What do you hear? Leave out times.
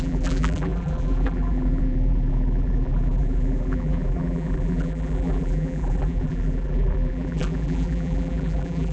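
Diesel engine of a New Holland Kobelco E50.2 excavator running steadily under working load, with a few sharp knocks scattered through.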